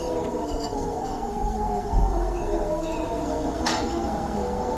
Haifa, Israel - Haifa bombed by Hizbullah
Recording in Haifa from the balcony on a summer's day of war sirens and bombs launched from the Hizbullah in Lebanon